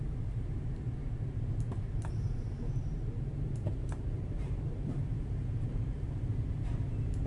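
Steady low hum or rumble, with a few light clicks and taps, about seven in all, as the spot welder's copper leads and the nickel strip are handled.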